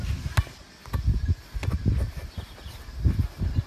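A sharp slap of a rubber ball being struck by hand, about half a second in. Low, irregular rumbling bursts come and go throughout.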